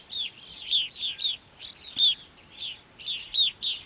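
A flock of evening grosbeaks calling: short, clear, downslurred notes, about three a second, some overlapping.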